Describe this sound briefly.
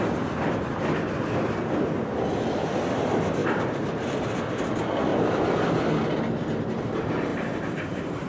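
Double-stack intermodal container cars of a long freight train rolling past close by: a steady noise of steel wheels on rail with repeated clicks over the rail joints.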